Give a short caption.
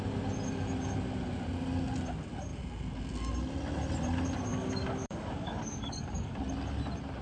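CAT D6R crawler dozer's diesel engine running under load as the dozer pushes soil with its blade, its pitch rising and falling as the revs change.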